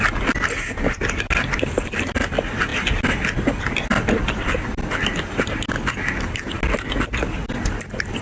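Mouth sounds of a person eating rice and curry by hand: wet chewing and lip smacks, heard as many small irregular clicks, with the soft squish of fingers mixing rice and fish curry near the end.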